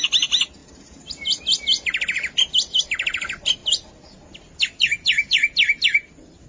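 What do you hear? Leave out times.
Black-winged starling (jalak putih) singing.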